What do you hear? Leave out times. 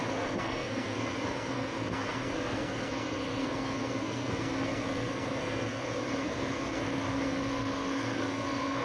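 Siemens Charger SC-44 diesel-electric locomotive with its Cummins QSK95 engine running under way: a steady drone with a constant hum over rail noise.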